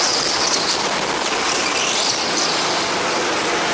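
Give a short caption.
Go-kart engine heard from on board, running hard and rising and falling in pitch as the kart accelerates and brakes around the track.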